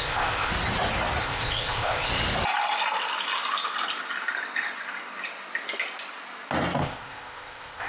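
Water poured from a jug into a tall drinking glass, the pitch of the pour rising steadily as the glass fills, then two sharp knocks on the stone counter as the jug is set down. Before the pour, a steady low hum of outdoor city traffic.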